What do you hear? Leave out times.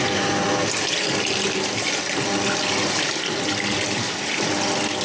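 Haier top-load washing machine agitating a tub of towels: water churning and sloshing steadily.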